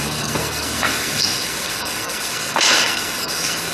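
A quiet pause in a room with a steady low hum, a few faint clicks, and one short breathy noise from the reader about three seconds in.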